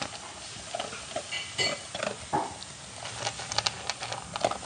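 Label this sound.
dishes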